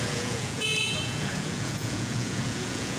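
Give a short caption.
Street traffic: a vehicle engine runs steadily.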